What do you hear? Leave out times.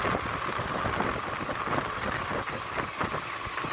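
Express train coach running at speed: a steady rush of wheels on rails and air past the open door, with irregular clacks and knocks from the running gear.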